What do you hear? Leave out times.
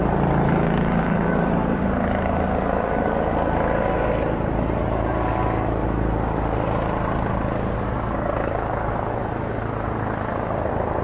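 Police helicopter circling overhead, its rotor and engine running steadily.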